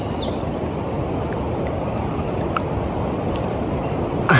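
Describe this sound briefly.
Steady rush of river water.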